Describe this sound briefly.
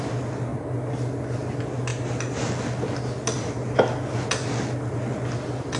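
Light clicks and knocks of a small hand roller and utensils on a countertop as dough is handled and rolled.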